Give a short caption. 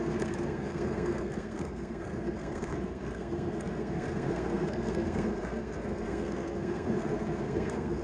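A track bicycle ridden at race speed, its tyres and fixed-gear chain drive making a steady rolling whir.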